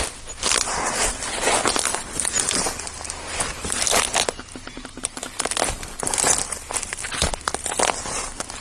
plant crackle
Sounds of crackling plants
plant, crackle